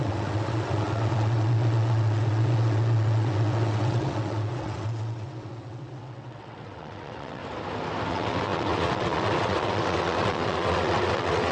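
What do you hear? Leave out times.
Pro stock four-wheel-drive pulling truck engine run hard at high revs under load on the sled.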